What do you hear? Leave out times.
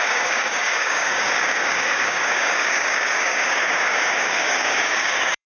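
Crushed-rock railway ballast rattling and scraping against a railcar's steel ballast plow as the car rolls along the track, a steady dense hiss of stone.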